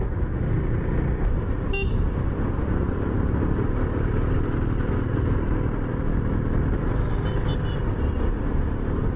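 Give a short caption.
KTM Duke 390 motorcycle riding in city traffic, a steady dense road and wind rush.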